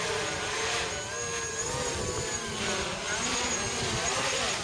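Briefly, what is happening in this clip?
3D-printed Mavic-clone quadcopter flying: its motors and propellers make a steady whine of several pitches.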